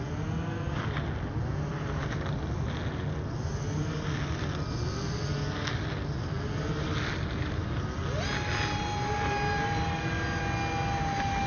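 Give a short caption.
Radio-controlled model airplane motors whining in flight, their pitch repeatedly rising and falling.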